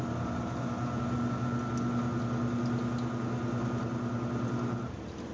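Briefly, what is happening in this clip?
Panasonic NA-F180P7T 18 kg washing machine in its spin cycle with a king-size comforter.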